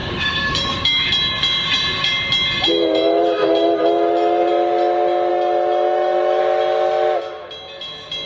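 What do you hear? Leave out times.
Everett Railroad No. 11 steam locomotive approaching, its bell ringing with steady, even strokes over the low rumble of the moving engine.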